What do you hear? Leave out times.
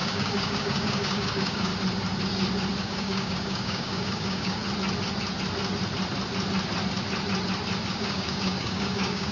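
Vibration test table running steadily, shaking a taxi-roof LED sign in its aluminium frame.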